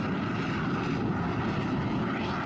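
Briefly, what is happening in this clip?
Aermacchi MB-339 jet trainer's single Rolls-Royce Viper turbojet heard in flight during an aerobatic display, loud and continuous.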